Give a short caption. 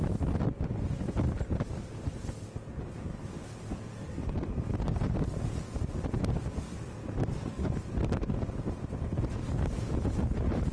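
Wind buffeting the microphone on a rigid inflatable boat running at speed, with water rushing and slapping against the hull and the boat's motor running underneath.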